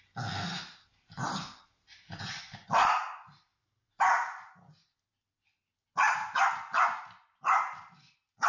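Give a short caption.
Small dogs barking in short, sharp yaps mixed with growling while play-fighting with each other.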